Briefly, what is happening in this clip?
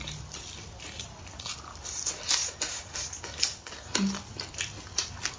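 Close-up eating sounds: a person biting and chewing mouthfuls of stir-fried food, with many quick wet clicks and smacks of the mouth. Now and then wooden chopsticks tap the ceramic bowl.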